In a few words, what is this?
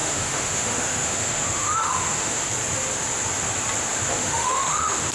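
bird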